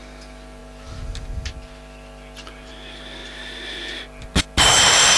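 Steady electrical hum on the audio feed, with a faint muffled rumble about one and a half seconds in. Near the end a sharp click is followed by a loud burst of static noise as the recording is stopped.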